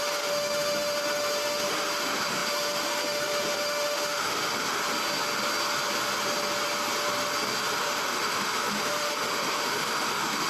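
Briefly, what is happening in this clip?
Portable upholstery steam cleaner's motor switching on.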